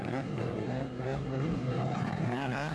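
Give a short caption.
ATV (quad bike) engines revving hard through deep mud, the pitch rising and falling again and again as the throttle is worked.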